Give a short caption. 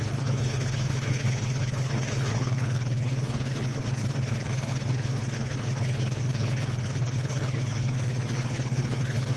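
Yuneec Typhoon Q500 quadcopter's motors and propellers humming steadily in hover and slow flight, a loud, unchanging low drone picked up by the drone's own camera.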